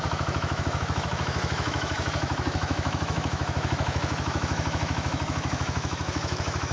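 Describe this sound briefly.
Kentavr MB 1010DE-6 walk-behind tractor's single-cylinder diesel engine running steadily with a rapid, even beat as the tractor drives off.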